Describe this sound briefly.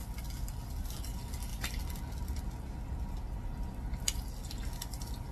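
Yeolmu kimchi fried rice sizzling softly in a frying pan while wooden spatulas stir and scrape it, with scattered clicks.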